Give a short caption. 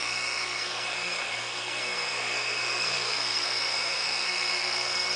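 Griot's Garage dual-action orbital polisher running steadily at speed 4 to 5, working correcting cream into car paint with a foam pad; its low hum wavers as it is moved over the panel.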